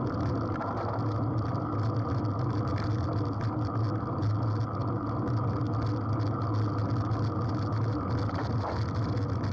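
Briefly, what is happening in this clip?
Steady wind rush and road rumble on a bicycle-mounted action camera while riding on asphalt, a continuous low rumbling noise.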